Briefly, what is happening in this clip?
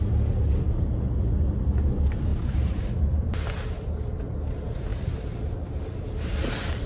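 Steady low rumble of road and engine noise inside a moving car's cabin, with a few swells of rushing noise.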